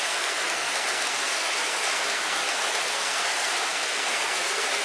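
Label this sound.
machine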